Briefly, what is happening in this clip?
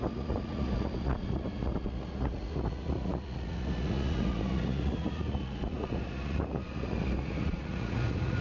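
Suzuki Burgman 650 scooter's parallel-twin engine and road noise on the move.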